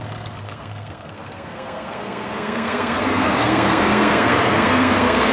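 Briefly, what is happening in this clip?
Hot-rod pulling tractor engines running hard.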